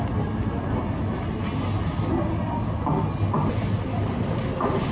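Café background noise: a steady low hum, a brief hiss about two seconds in, then three short sharp clatters.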